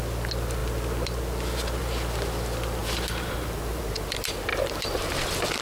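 Small metallic clicks of a Chiappa Rhino .357 Magnum revolver being handled and loaded, with a denser run of sharper clicks near the end, over a steady low rumble.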